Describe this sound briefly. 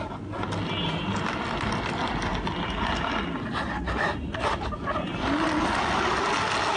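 Plastic toy mixer truck pushed by hand across a table.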